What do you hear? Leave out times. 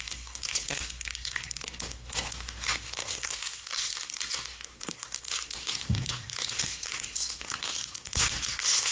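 Plastic and foil sweet wrappers crinkling and being torn open by hand.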